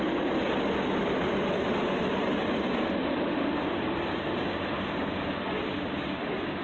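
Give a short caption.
Norfolk Southern diesel freight locomotive approaching and passing close by.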